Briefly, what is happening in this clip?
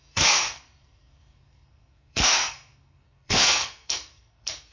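Gas blowback airsoft Desert Eagle pistol firing a long string of sharp shots.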